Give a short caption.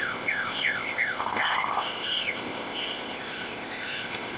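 Songbirds singing in the background, repeated phrases of quick, falling chirps.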